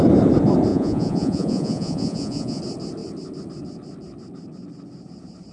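The rushing roar of an airliner's jet blast dies away over a few seconds. As it fades, insects are left chirping in a fast, even pulse.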